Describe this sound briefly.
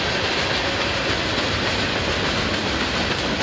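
Covered hopper cars of a freight train rolling past: the steady noise of steel wheels running on the rails.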